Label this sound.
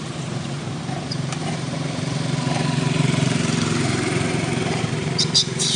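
vehicle engine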